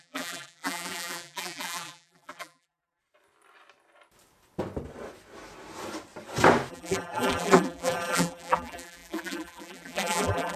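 Several short bursts from a cordless drill driving screws into plywood. After a pause, a plywood cabinet box is set down and slid into its opening in a workbench, with wooden knocks and scraping.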